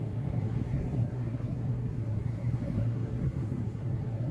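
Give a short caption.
Volkswagen Golf 8 GTI Clubsport's turbocharged 2.0-litre four-cylinder heard from inside the cabin at speed, over a steady rush of road and wind noise.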